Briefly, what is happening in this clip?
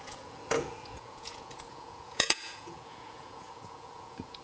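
A spoon clinking and scraping against a glass bowl and a stainless steel pot as pickled mustard greens are tipped into simmering soup.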